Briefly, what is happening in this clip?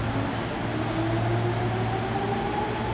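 Seibu 2000-series electric train accelerating away from the station, its traction motors whining slowly upward in pitch over a steady low hum.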